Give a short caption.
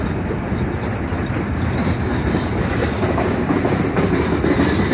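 Freight train cars rolling past close by.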